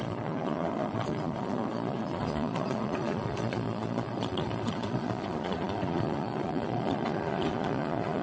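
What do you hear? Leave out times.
Miniature railway ride-on carriages running along the track, wheels rumbling and clicking over the rail joints.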